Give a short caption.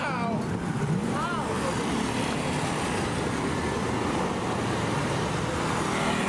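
Busy street ambience.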